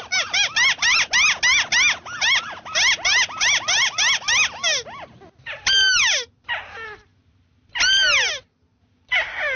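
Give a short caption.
White-browed crake calling: fast chattering runs of sharp, high, arching notes.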